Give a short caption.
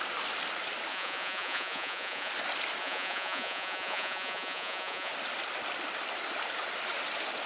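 A shallow, rocky mountain stream running steadily.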